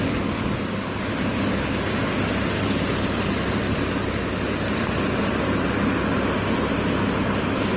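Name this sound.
ambient noise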